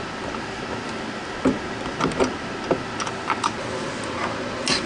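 Irregular light clicks and taps as a metal laser control box and its cables are handled and fitted onto a 3D printer's frame, with the sharpest click near the end.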